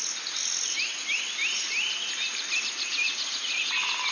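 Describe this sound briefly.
Birds singing and chirping in rapid trills of repeated notes over a steady high-pitched insect drone.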